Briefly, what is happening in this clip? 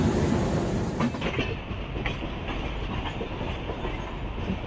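Deccan Queen Express passenger coach rolling over the rails, heard at its open door: steady running noise with irregular clicks as the wheels pass rail joints and points while the train pulls out.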